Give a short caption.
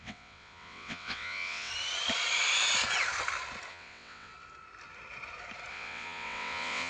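Electric drive motor and gears of a home-built RC model truck whining as it drives, the pitch rising as it speeds up and falling as it slows, several times.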